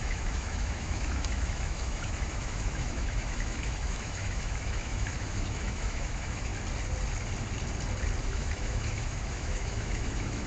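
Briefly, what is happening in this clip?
Steady, even hiss of background noise with a few faint scattered ticks.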